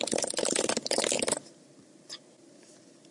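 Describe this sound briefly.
Computer keyboard typing.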